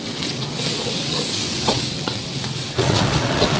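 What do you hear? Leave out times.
Rice stir-frying in a steel wok over a gas flame: a steady sizzle with a metal ladle clinking and scraping against the wok.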